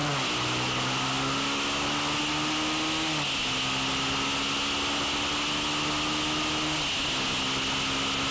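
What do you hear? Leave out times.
Suzuki SV650's V-twin engine, heard from a handlebar-mounted camera. The engine note falls away as the bike slows.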